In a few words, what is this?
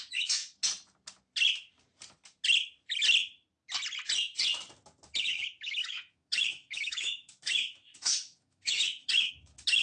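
budgerigar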